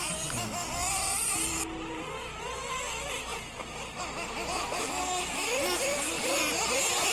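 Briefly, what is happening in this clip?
Several nitro RC truggy engines revving up and down as the trucks race around a dirt track, their high-pitched whine rising and falling in overlapping sweeps.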